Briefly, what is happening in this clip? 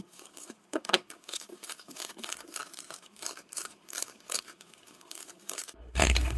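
Slime being handled by hand, with three textures in turn. First a steady, dense crackling rustle as a hand pushes through clear gel beads and plastic film in blue slime.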